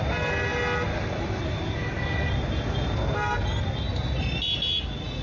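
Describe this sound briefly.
Road traffic with a steady low engine rumble from passing vehicles, among them a loaded truck.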